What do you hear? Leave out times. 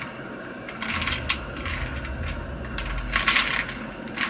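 4x4 Rubik's cube being turned through the PLL parity algorithm: faint plastic clicking and scraping of the layers in irregular runs.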